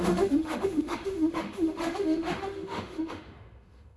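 4-inch PVC pipe squeaking against the rubber gasket in the tank wall as it is wiggled and pushed in, in short repeated squeaks about three a second, stopping about three and a half seconds in.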